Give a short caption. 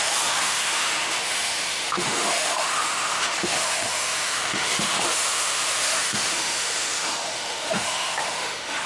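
Pork chunks sizzling in hot oil and curry paste in a large metal pot while a silicone spatula stirs and turns them, with a few light knocks of the spatula against the pot.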